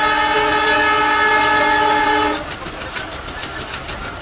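Train horn sounding one long steady blast of several tones at once, cutting off about two and a half seconds in, over the running noise of the train's wheels on the rails.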